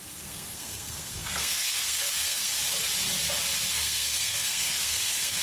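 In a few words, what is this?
frying meat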